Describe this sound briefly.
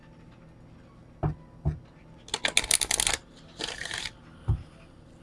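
Oracle card deck shuffled by hand.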